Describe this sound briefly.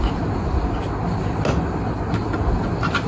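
A plastic manual toy BB gun being handled: dull knocks and rubbing of its plastic body, and about four sharp, separate clicks.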